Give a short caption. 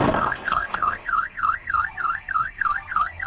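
A sudden loud bang.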